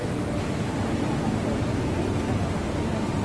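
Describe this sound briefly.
Steady rushing of a waterfall pouring into a rock pool, an even wash of noise with no breaks.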